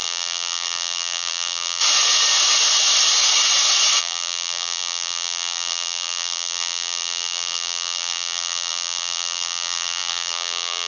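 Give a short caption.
Large sawmill band saw ripping a long timber block lengthwise: a loud, steady hiss of the blade cutting through the wood over the running machine.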